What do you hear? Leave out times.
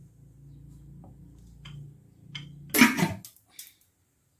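Wooden rolling pin rolling paratha dough on a wooden board.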